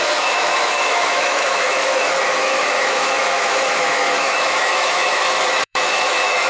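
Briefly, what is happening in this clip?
Electric oil transfer pump running steadily with a motor whine, pumping heating oil from barrels into a new oil tank.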